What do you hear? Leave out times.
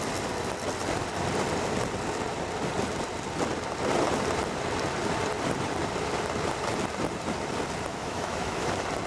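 A motorcycle on the move: a steady rush of wind and road noise on the microphone, swelling and easing a little in gusts, with no distinct engine note standing out.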